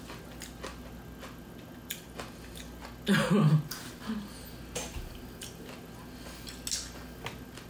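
A person chewing soft noodles from red bean kalguksu with the mouth closed, with a few faint wet mouth clicks. One brief vocal sound about three seconds in is the loudest thing.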